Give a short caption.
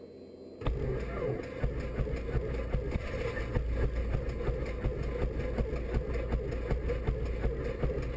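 The starter motor of a Robin light aircraft cranks its piston engine.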